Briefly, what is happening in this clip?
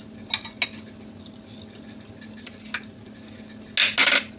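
A metal fork clinking and scraping against a ceramic bowl now and then, with short ringing clinks.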